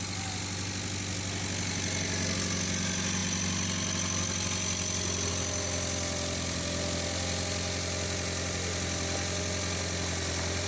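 An old forklift's engine running steadily at low speed as the machine creeps along carrying the heavy signal box. It grows louder about two seconds in, with a thin high whine added, then eases back a little and holds steady.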